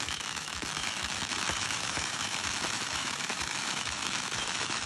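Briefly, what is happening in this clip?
Ground-launched fireworks spraying sparks and shooting up colored stars, a continuous dense crackling hiss packed with rapid small pops.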